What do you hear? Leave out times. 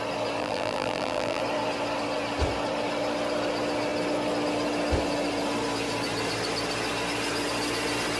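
Small motor of a miniature tractor-and-thresher model running with a steady high whine.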